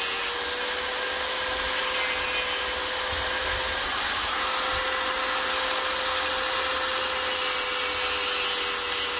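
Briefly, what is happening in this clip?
A small electric power tool running continuously: a steady motor whine that dips slightly in pitch a few times, over a rough rasping noise.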